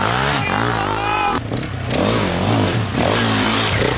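Off-road enduro motorcycle engine revved hard in quick repeated surges, the pitch rising and falling as the throttle is worked on a steep climb. The sound changes about one and a half seconds in, to another bike revving in shorter bursts.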